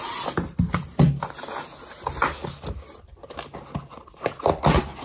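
Pokémon booster pack wrapper being torn open and crinkled by hand: irregular rustling and tearing with a few sharp crackles about four and a half seconds in.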